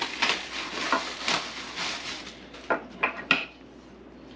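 Plastic packaging crinkling and rustling as it is pulled off a small chicken-plucker part by hand, followed by three sharp clinks about three seconds in.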